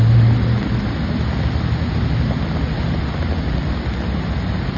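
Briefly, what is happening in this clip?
Steady rain falling on a wet asphalt path and grass.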